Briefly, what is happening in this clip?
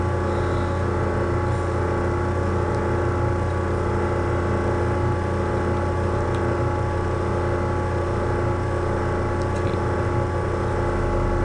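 Steady background hum made of several level tones over a low drone, unchanging throughout.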